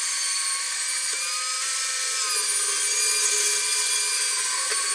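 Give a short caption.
Portable variable-speed bandsaw, mounted upright, running with a steady high whine as its blade cuts through a metal bicycle frame tube.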